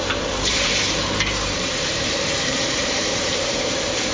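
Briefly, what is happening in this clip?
Noodles and vegetables sizzling in a hot wok while being stir-fried.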